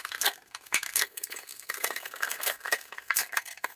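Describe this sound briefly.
Small blade of a Victorinox Swiss Army knife cutting and scraping into a wine cork: a dense, scratchy crackle of many small clicks.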